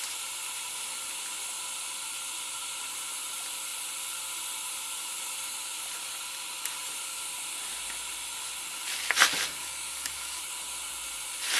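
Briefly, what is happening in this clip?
Hand-tool work on a steel U-joint clamped in a bench vise with a joint press.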